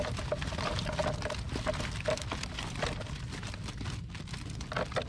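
Live tilapia flapping and slapping in a heap on the wooden hull of a fishing canoe: a dense, irregular patter of small wet smacks and clicks, over a steady low rumble.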